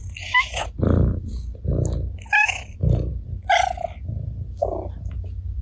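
Domestic cat purring close up, a steady low rumble, broken by a few short, sharp pitched cat calls, the loudest about two and a half seconds in.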